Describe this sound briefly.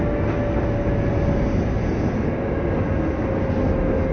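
Running sound heard inside a Kintetsu 2610 series motor car: steady rumble with a motor and gear whine that slowly falls in pitch as the train slows, and a few clicks of the wheels over rail joints.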